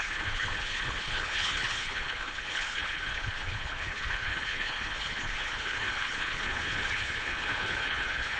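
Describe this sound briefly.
Steady rush of river water.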